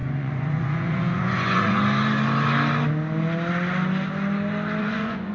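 A car on a race circuit accelerating hard, its engine note climbing, loudest about one and a half to two and a half seconds in. The revs drop briefly around two and a half seconds in, as at a gear change, then climb again before the sound fades near the end.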